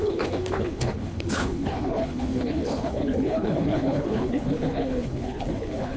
Timegun at the Roundhouse, Fremantle
Timegun sounding at the Roundhouse